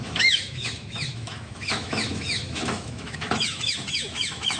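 A flock of parakeets, Alexandrine parakeets among them, calling in quick runs of short, sharp, falling chirps.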